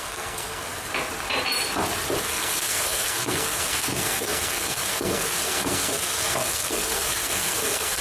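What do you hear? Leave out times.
Brinjal slices and spices sizzling in oil in a nonstick kadai. A wooden spatula stirs them, knocking and scraping irregularly against the pan.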